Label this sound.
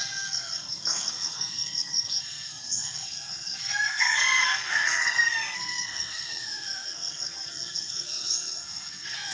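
rooster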